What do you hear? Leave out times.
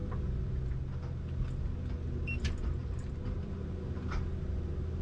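Komatsu 901 harvester's engine and hydraulics running steadily under load, heard from inside the cab. Scattered short sharp cracks and knocks come from the C93 harvester head as it grips, fells and feeds trees.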